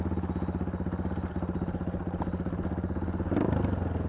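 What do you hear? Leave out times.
Motorcycle engine running at a steady speed, its exhaust pulsing evenly.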